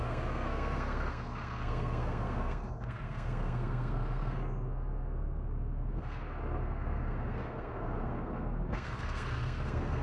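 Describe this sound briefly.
Tow truck's engine running steadily with a low rumble.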